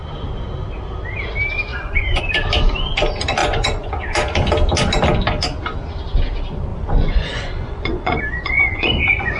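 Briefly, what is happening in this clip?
Rapid, ratchet-like metallic clicking from work at a hydraulic shop press while a brush cutter crankshaft is pressed apart.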